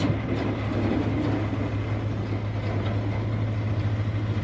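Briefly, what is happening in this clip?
Diesel engines of a JCB 3DX backhoe loader and nearby Swaraj 735 FE tractors running steadily with a low hum.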